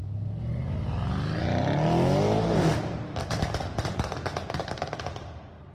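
A supercar accelerating hard, its engine note rising for about two seconds, then a rapid string of exhaust pops and crackles on the overrun, fading as it drives away.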